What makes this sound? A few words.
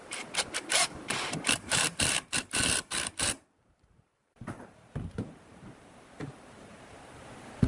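cordless drill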